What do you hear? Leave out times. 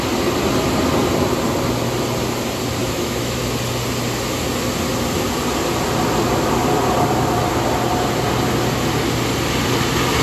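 Hydromassage bed running: a steady motor hum under the rushing of water jets beneath the mat, swelling and easing slowly.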